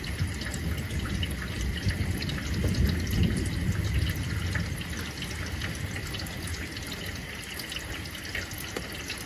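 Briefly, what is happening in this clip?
Rain dripping and pattering steadily.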